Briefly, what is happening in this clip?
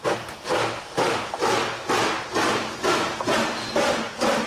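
Steam locomotive approaching under power.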